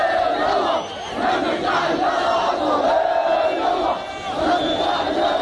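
A large crowd of demonstrators shouting slogans together in unison, in phrases broken by short pauses.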